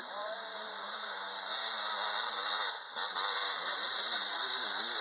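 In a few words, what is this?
dirt bike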